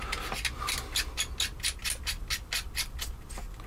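Metal screw-threaded battery cap of a box mod being screwed down by hand: a faint rapid run of small clicks and scrapes from the threads, about five a second.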